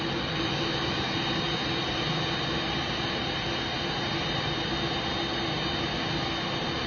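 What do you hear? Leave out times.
Boeing 787-9 jet engines running at low taxi power as the airliner rolls slowly toward the stand: a steady whine with a high tone over a low hum and a rushing hiss.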